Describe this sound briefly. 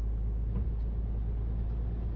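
Lorry's diesel engine and tyres heard inside the cab while driving: a steady, loud low drone.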